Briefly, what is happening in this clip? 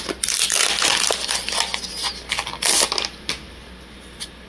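Foil Pokémon booster pack wrapper being torn open and crinkled.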